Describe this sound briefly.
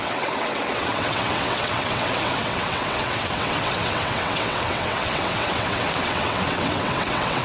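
Heavy thunderstorm rain pouring steadily onto a deck and lawn.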